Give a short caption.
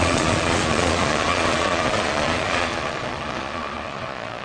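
Electric passenger trains passing at speed on the electrified main line: a loud, steady roar of wheels on rail with clattering over the joints.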